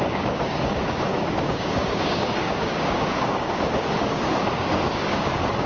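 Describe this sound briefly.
Hitachi IEP intercity train running through at speed without stopping.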